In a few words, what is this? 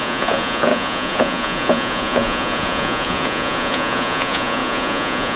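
footsteps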